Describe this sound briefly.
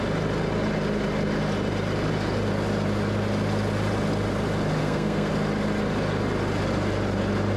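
Craftsman T130 riding lawn tractor's engine running steadily under load while mowing with the cutting deck engaged, a loud, even hum that holds the same pitch throughout.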